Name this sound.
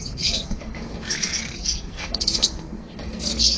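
bird flock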